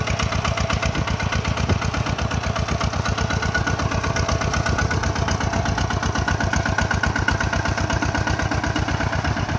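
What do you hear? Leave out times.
Kubota single-cylinder diesel engine of a two-wheel walking tractor running steadily under load, with an even, rapid firing beat, as it pulls a disc plough through a flooded rice paddy.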